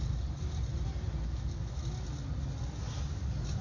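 Cabin noise of a 1994 Suzuki Carry 1000 driving along a paved road: a steady low rumble of engine and tyres.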